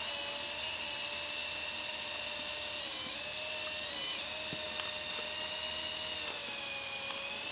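Alloy Falcon 802 electric RC helicopter in flight: the steady high whine of its electric motor and spinning rotors, its pitch drifting slightly up and down.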